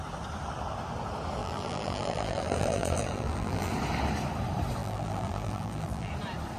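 Traffic noise from a vehicle passing on the street: a steady rumble that swells to its loudest in the middle and then eases off.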